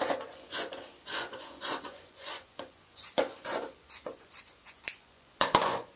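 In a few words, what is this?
scissors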